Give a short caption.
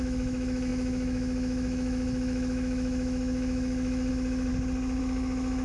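An engine idling steadily, with a strong even hum over a low rumble.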